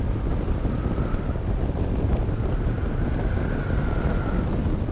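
Heavy wind buffeting on the microphone over a Honda ADV160 scooter's single-cylinder engine and CVT running at full throttle, with a faint whine rising slightly in pitch through the middle as it speeds up.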